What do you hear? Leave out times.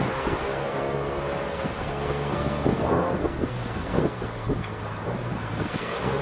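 An engine running steadily at a low idle, with wind buffeting the microphone and scattered short knocks.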